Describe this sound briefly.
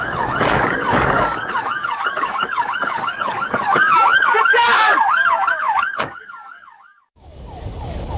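Police car siren wailing up and down.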